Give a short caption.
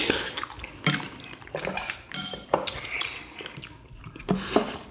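Mukbang eating sounds: chewing, with chopsticks and spoons clicking against bowls and a metal platter, while a whole boiled chicken is pulled apart by gloved hands.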